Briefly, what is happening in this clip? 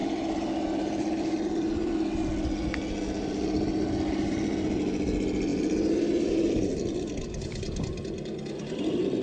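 Electric motor and gearbox whine of a Traxxas TRX-4 Land Rover Defender scale RC crawler.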